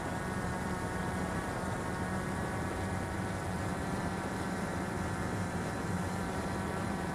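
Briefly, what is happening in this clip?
Cheerson CX-20 quadcopter's four propellers and motors running steadily in flight, a close, loud multi-toned hum picked up by the drone's onboard camera.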